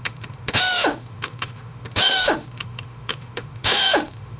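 Cordless electric screwdriver with a Torx bit running in three short bursts about a second and a half apart, each dropping in pitch as it stops, as it backs out the small T10 screws of a Dyson V8 cyclone. Light clicks fall between the bursts, over a steady low hum.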